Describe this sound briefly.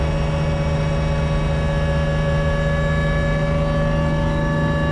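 Helicopter cabin noise in flight.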